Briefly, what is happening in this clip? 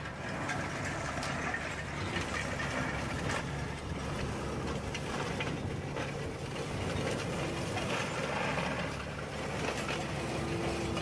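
A tractor engine running steadily while the two flail heads of a WMB forest flail mower spin and chop through shrubs and young growth. The sound is a continuous mechanical din that dips briefly now and then.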